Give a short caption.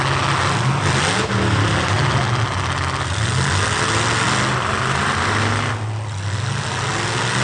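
Demolition-derby truck engines running and revving hard, rising and falling, with a few sharp bangs of metal hitting metal.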